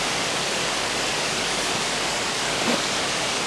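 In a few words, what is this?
river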